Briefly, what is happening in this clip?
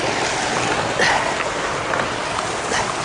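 Water sloshing and splashing around a sunken motorbike as it is dragged up out of the canal over the stone edge.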